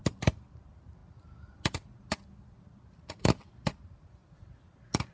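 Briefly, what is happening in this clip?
A small twig fire burning shotgun shells: a few dozen sharp, irregular pops and cracks, some much louder than others, spread through the whole stretch.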